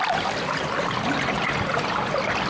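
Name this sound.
water splashing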